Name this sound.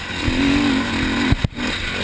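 motorcycle engine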